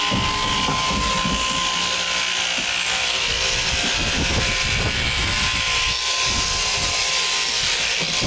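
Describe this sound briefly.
Portable electric sheep-shearing handpiece running steadily, its comb and cutter clipping through matted wool on a fly-struck lamb, a continuous buzz with a high hiss. Irregular low knocks and bumps come through it.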